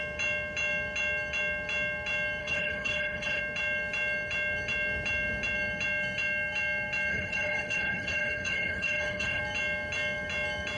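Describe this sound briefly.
Railway level-crossing warning bell starting suddenly and ringing rapidly and steadily as the crossing activates.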